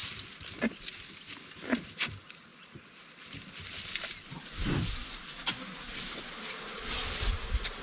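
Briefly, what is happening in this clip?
Flies buzzing close by.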